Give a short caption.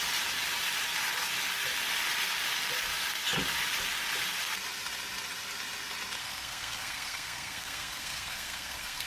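Mushrooms and vegetables sizzling as they fry in a pan, stirred with wooden chopsticks.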